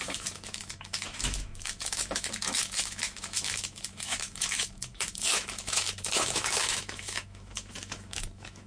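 Foil football-card pack wrapper crinkling and tearing as it is ripped open: a dense run of sharp crackles, loudest about five and a half to six and a half seconds in, dying away near the end.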